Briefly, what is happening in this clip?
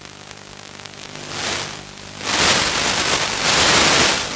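Radio static from an analog 5.8 GHz FPV video link.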